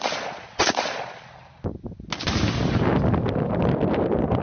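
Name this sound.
rifle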